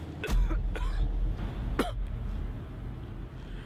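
A man coughing hard three times, about half a second, one second and two seconds in, the last with a short strained voice in it, over a low rumble that sets in with the first cough.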